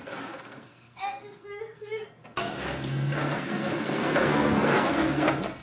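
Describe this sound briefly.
Plastic wheels of a child's ride-on toy car rolling over the floor.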